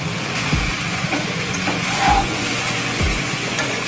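Broccoli fried rice sizzling in a stainless steel kadhai on full heat while a steel spatula stirs and tosses it. Dull strokes of the spatula against the pan come about once a second.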